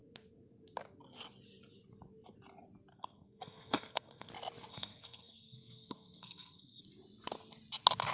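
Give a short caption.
Small clicks, taps and crunchy scraping from a thin steel spoon working in a miniature clay pot while dry vermicelli is handled.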